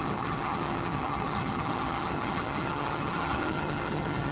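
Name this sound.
bandsaw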